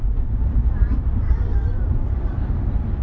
Kopli, Tallinn, Estonia - On the tram from Balti Jaam to Kadriorg
Young people discuss relationship issues
Harju maakond, Eesti, 12 June, 14:34